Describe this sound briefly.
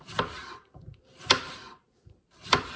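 A knife slicing a cucumber into rounds on a cutting board.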